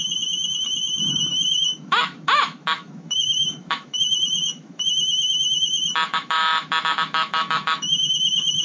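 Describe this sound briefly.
Nokta Makro Anfibio metal detector going off nonstop while switched on indoors.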